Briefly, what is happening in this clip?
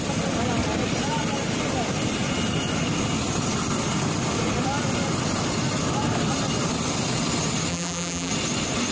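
Large vertical band saw running through a date palm trunk, giving a steady high-pitched whine over a rasping saw noise.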